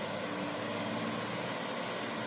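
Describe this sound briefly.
Valtra T191 tractor's six-cylinder diesel engine running steadily under load while working wet paddy mud, its note shifting up and down a few times.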